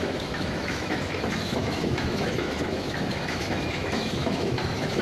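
Automatic cup-mask production machine running: a steady mechanical clatter with light clacks repeating about every half second as the mask fixtures index from station to station.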